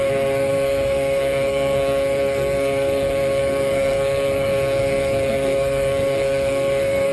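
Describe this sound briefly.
Polaris Ultra 680 triple two-stroke snowmobile engine in a quad, piped, running at a high, steady pitch while cruising.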